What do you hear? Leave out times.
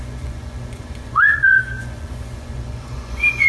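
Sleeping dog whimpering while it dreams.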